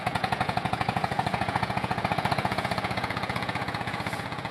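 Old tractor engines idling in a steady, fast putter of about ten beats a second.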